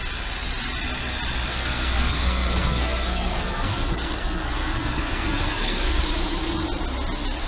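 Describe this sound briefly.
Road traffic.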